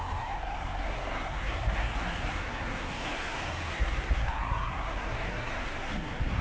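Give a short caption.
Storm noise aboard a cruise ship in heavy seas: a loud, steady low rumble and rushing noise.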